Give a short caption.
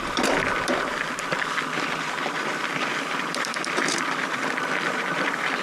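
Mountain bike rolling over gravel and a dirt trail.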